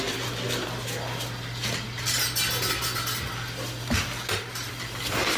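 Metal dental hand instruments clinking and scraping, with two sharp clicks about three and a half seconds in, over a steady low hum.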